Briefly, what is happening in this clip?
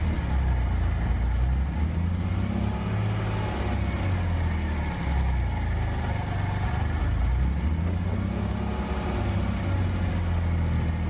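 BMW E46 330i's engine running.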